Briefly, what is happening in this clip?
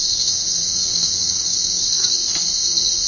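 A steady chorus of crickets trilling, with scattered faint clicks and crunches as an opossum chews dry food pellets.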